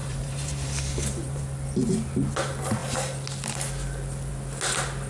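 Plastic balls clicking and knocking in a three-tier plastic cat track toy as a kitten bats at them: a run of clicks about two seconds in and one sharp clack near the end, over a steady low hum.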